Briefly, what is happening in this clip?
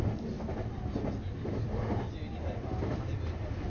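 Meitetsu electric commuter train running along the line, heard from inside the front car: a steady low rumble of wheels and running gear with repeated clicks and knocks as the wheels pass over rail joints.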